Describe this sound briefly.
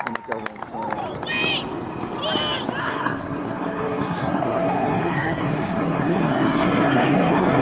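An aircraft passing overhead.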